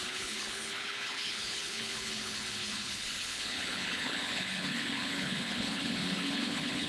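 7-inch angle grinder running steadily as it cuts through expanded-metal wire lath, used in place of tin snips. Its pitch shifts a little lower about halfway through.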